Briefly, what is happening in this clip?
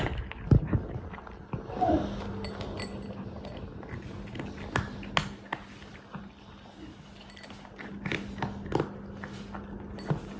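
Tabby cat eating dry kibble from a glass bowl: irregular sharp crunches and clicks as it chews.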